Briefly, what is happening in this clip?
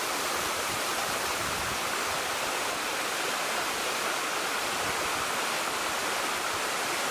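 Twin waterfall, two streams plunging down a rock wall into one plunge pool: a steady, unbroken rush of falling water.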